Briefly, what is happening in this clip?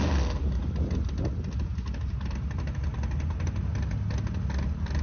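Off-road race truck engine running with a steady low rumble as the truck rolls slowly past at low revs.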